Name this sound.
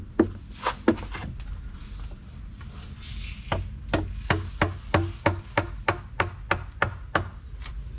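hammer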